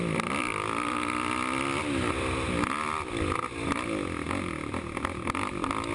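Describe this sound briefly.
450-class race quad's single-cylinder four-stroke engine, heard from the machine itself, revving high and dropping back again and again as the throttle is worked over the track.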